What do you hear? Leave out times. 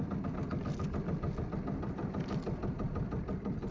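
Small outrigger boat's engine running steadily with a fast, even pulsing, pushing the boat along at trolling speed.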